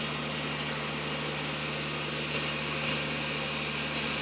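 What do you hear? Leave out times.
Fire engine's engine running steadily, powering its water pump for the hoses laid from the rear pump panel.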